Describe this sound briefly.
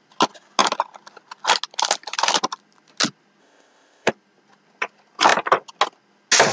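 A sealed box of Limited basketball trading cards being torn open by hand: a dozen or so irregular, sharp crackling rips and snaps of wrapper and cardboard.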